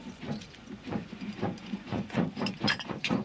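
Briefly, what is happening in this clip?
Blacksmith's forge at work: a short hiss.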